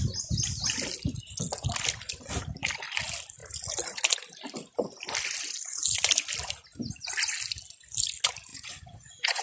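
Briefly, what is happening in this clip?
Canoe paddles dipping and pulling through calm river water, with water splashing, trickling and dripping off the blades in an irregular run of strokes.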